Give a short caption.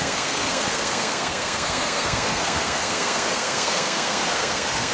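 Waterfall and rocky stream rushing, a steady hiss of falling and tumbling water.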